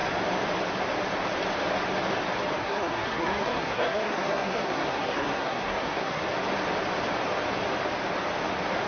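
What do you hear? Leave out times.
Heavy rain falling steadily on banana leaves, an even hiss with no separate drops standing out.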